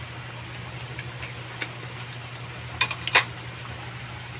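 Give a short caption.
Steady low hum and hiss of a lit gas stove burner under a wok of simmering curry, with a few sharp clicks.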